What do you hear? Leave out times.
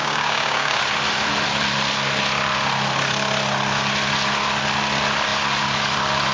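Wood chipper's engine running steadily at high speed with a deep, even hum.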